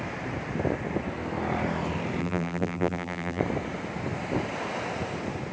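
Low surf breaking and washing up a sandy beach, with wind buffeting the microphone in uneven gusts.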